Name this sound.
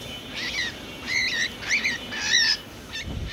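cockatiel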